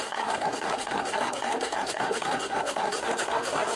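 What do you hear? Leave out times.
Hand-pulled cord mini chopper chopping tomatoes: the cord is pulled repeatedly, spinning the blades inside the bowl with a fast, even run of scratchy clicks.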